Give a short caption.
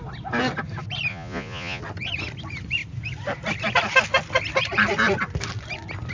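Domestic goslings peeping in many short, high calls, mixed with the calls of their adult goose.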